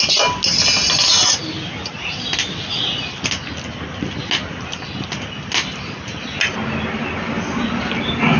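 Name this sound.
cooking pan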